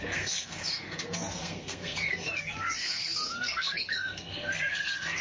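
White-rumped shama (murai batu) singing in its cage: a varied run of short whistled notes sliding up and down, mixed with sharp clicking notes and a brief harsh hiss about halfway through.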